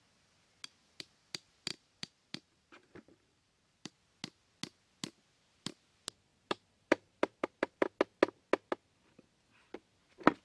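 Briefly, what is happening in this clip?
A small hatchet knocking a thin wooden stake into packed dirt in a long run of sharp, separate blows.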